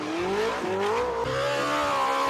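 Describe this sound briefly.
Drifting race car: the engine revving hard, its pitch dipping and climbing, with the tyres squealing as the rear wheels spin and smoke.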